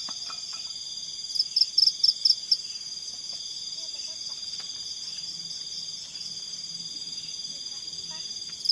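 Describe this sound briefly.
Steady high-pitched chorus of insects such as crickets trilling.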